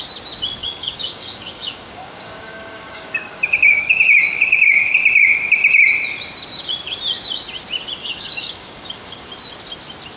Blair witch, Moffat, UK - Horror or zen
Is Blair witching around here?
Scotland, United Kingdom